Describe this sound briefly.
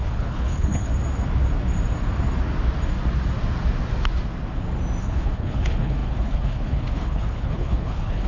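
Street traffic noise from buses, trucks and cars running along the road.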